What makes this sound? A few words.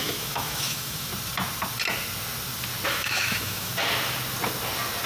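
hand tools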